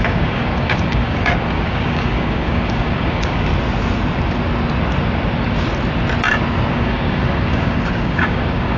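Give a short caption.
A cat eating wet food from a metal bowl close up.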